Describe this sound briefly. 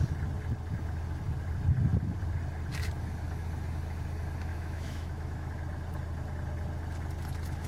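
A vehicle engine idling with a steady low hum, with irregular low rumbles on the microphone.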